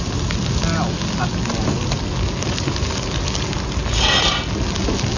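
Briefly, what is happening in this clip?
Food sizzling in a hot wok as a metal spatula stirs and scrapes it, with short sharp clinks of the spatula on the wok.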